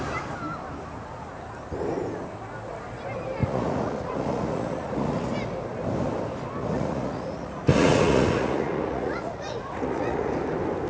Lithuania, Utena, hot air balloons over city
sounds from Lithuanian XIX hot air balloons championship